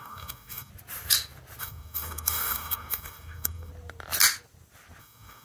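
CJRB Feldspar folding knife's D2 steel blade being flipped by thumb and clicking into position in its G10 handle: two sharp clicks, about half a second in and again about three seconds later, with faint handling rustle between.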